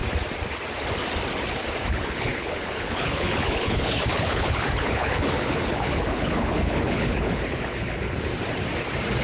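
Sea surf washing on a beach, swelling about halfway through, with wind buffeting the microphone.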